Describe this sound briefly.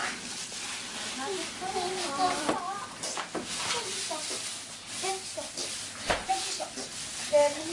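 A chop sizzling in an electric frying pan, a steady hiss with small crackles, under children's voices talking indistinctly.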